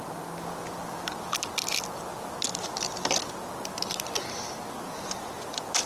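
Small plastic glitter containers clicking and rattling as they are handled: a few light clicks about one and a half seconds in, more scattered through the middle, and one sharper click near the end, over near silence.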